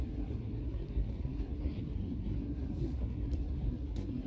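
Steady low rumble of engine and airflow noise heard inside the cabin of an Airbus A320-family airliner descending on approach to land.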